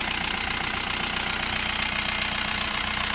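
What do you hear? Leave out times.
Diesel car engine idling steadily, its sound very harsh; the owner does not know the cause.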